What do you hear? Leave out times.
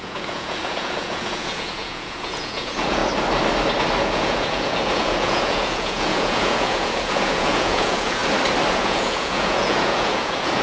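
A train approaching and passing along a raised line.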